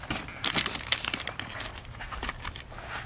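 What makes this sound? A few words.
rustling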